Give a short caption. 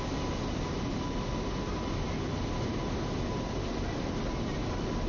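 Electric-hauled passenger train rolling past close by along the platform: a steady, dense rumble and rush of wheels and coaches, with a faint steady whine.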